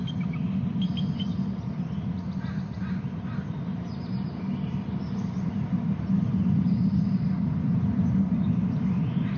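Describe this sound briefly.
Steady low outdoor rumble with small birds chirping over it.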